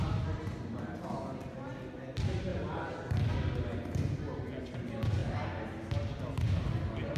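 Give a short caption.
Volleyballs being set and landing on a hardwood gym floor.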